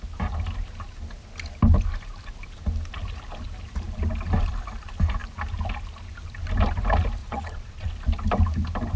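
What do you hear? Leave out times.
Choppy bay water lapping and splashing against a kayak's hull, coming and going unevenly over a low rumble.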